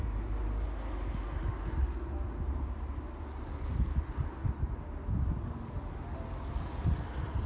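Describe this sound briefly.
Wind buffeting the microphone: a gusty low rumble under a steady rushing hiss.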